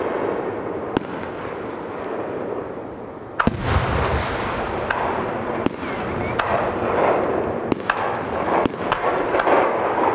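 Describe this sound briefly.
Aerial fireworks bursting in quick succession: sharp bangs and dense crackling.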